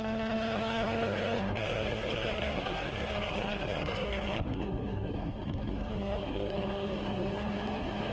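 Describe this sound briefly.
Onboard sound of the 1951 HW-Alta-Jaguar's Jaguar straight-six racing engine pulling hard, with wind rush from the open cockpit.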